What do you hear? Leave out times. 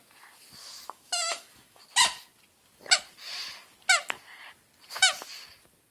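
Squeaker in a plush dog toy squeaking over and over as a pug bites and tugs on it.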